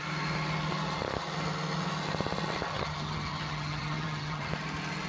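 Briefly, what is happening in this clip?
Makita RC200DZ cordless robot vacuum cleaner running.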